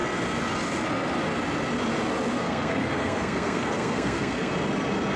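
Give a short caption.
Airbus A319 airliner's twin jet engines at climb power just after takeoff, a steady loud rush of jet noise with a faint high whine running through it.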